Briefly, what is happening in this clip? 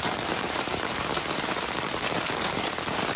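Steady rainfall: a dense, even hiss of many small drop impacts.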